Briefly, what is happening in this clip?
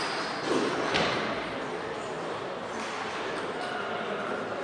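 Table tennis balls clicking off bats and tables in a large, echoing hall, a few sharp knocks over a steady murmur of voices.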